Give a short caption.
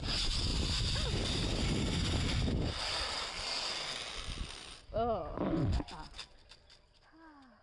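Zip line trolley running along the steel cable.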